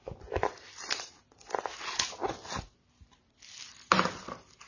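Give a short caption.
Foam-bead slime (floam) squeezed and stretched by hand, giving irregular crackling and squishing.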